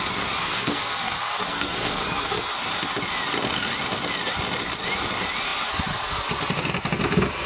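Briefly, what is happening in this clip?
Corded electric drill with a wood bit boring into timber.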